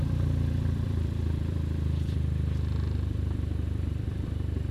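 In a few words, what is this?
car engine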